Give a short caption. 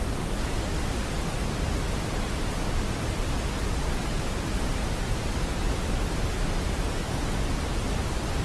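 Brown noise test signal: a steady, unchanging deep rushing hiss, loudest in the bass and falling off toward the treble (6 dB per octave).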